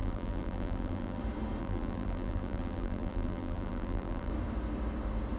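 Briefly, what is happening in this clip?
Caterpillar 335 Next Gen excavator's diesel engine and hydraulics running steadily at working speed.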